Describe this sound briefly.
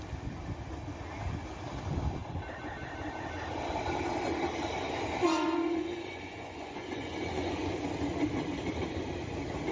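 KRL Commuter Line electric multiple unit passing close by, its wheels rumbling and clattering over the rails and points.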